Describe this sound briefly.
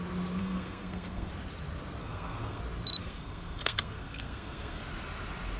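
Canon EOS M50 mirrorless camera giving a short high beep on focus lock.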